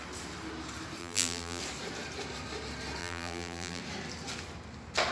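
A few sharp knocks over steady low background noise: one about a second in, and two close together near the end.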